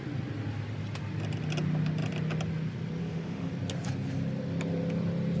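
Hand screwdriver tightening the screws of an RV door latch and striker plate, giving scattered light clicks, over a steady low engine hum.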